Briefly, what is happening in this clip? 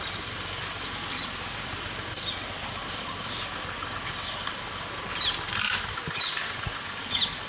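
Wild Asian elephant herd in forest brush: scattered twig snaps and rustles over a steady background hiss, with a few short high chirps.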